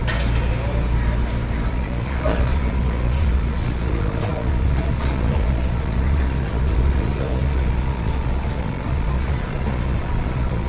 in the Station hall, Sony PCM d50+ Soundman OKM II
Zhongli City, Taoyuan County, Taiwan, 16 September